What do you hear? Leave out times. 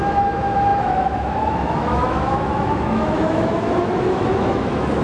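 Lisbon Metro electric train running through an underground station over a steady rumble of wheels on rail. The motor whine falls in pitch as the train brakes into the platform and holds a steady tone near the stop. The whine later climbs in pitch again as a train pulls away.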